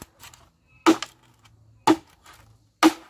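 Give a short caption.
Machete blade chopping at split bamboo.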